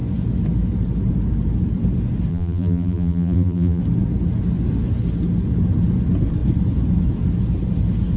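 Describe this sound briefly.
Steady low rumble of a car driving on a wet road, the engine and tyre noise heard from inside the cabin.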